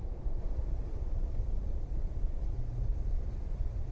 Collapsed metallic watertower still laying on the ground. The locals told me the watertower collapsed from the strong wind. Small omni mics and geophone were used in this recording.